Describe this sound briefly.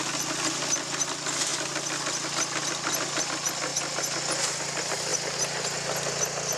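Small engine of a walk-behind rice binder running steadily as it cuts rice stalks.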